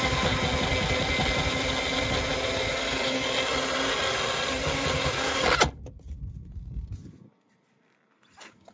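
Small bullet-style personal blender running at full speed, grinding roasted tomatoes, peppers and garlic into salsa. The motor cuts off suddenly about five and a half seconds in, and a few faint clicks follow near the end as the cup is taken off the base.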